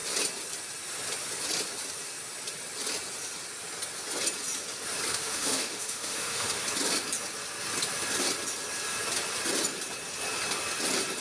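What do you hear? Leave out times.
Cement-sack making machine running, its rollers and feed mechanism knocking in a regular, even clatter as printed sacks pass through, over a steady high hum.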